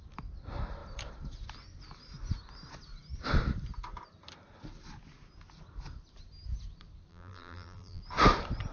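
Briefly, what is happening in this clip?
Downhill mountain bike ridden down a dirt forest trail, heard from a helmet or chest camera.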